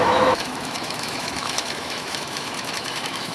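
Street noise with passing traffic. A louder steady drone cuts off abruptly about half a second in, leaving a quieter, even hum of traffic.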